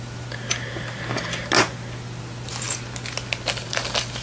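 Small handling sounds at a fly-tying bench: a few light clicks and one sharp tap nearly two seconds in, like a small metal tool set down, then light rustling and crinkling of materials.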